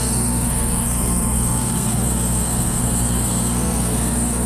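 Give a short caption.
Steady hiss of an airbrush spraying surfacer primer, over the even rushing and low motor hum of a spray booth's extractor fan.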